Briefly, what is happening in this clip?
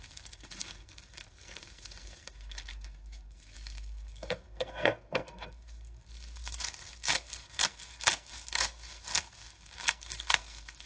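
Scissors snipping through sheets of dry roasted seaweed, with the brittle sheets crackling and crinkling as they are cut and handled, including runs of rapid snips.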